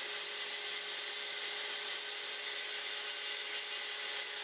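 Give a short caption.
Festool TS55 plunge-cut track saw starting up and running with a dust extractor pulling through its hose, cutting a lacquered panel along the guide rail, run backwards at a very slight depth for a chip-free cut.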